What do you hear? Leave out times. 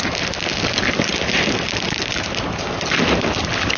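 Small kindling fire crackling with frequent sharp pops as a bundle of thin dry twigs is laid across the flames, the twigs rustling and snapping under the hand.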